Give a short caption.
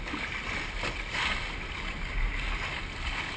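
Musto Skiff sailing dinghy under way, with a steady rush of wind and water along the hull. Three sharp knocks come through.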